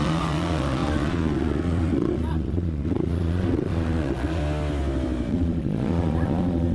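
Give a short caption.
Trail motorcycle engines running and being revved up and down again and again as the bikes are worked up a muddy climb.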